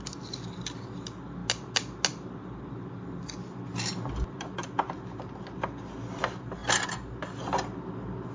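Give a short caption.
Scattered hard-plastic clicks and taps as the toy refrigerator's clear shelves and pull-out drawer are handled and fitted. A faint steady low hum runs underneath.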